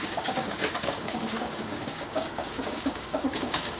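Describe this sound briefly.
Pet ferrets dooking: rapid, soft clucking notes, the sound ferrets make when excited at play, mixed with clicks and taps of their claws on a wooden floor.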